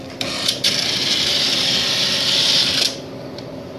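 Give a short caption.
StorageTek SL48 tape library humming steadily while its front-panel keypad clicks one press at a time.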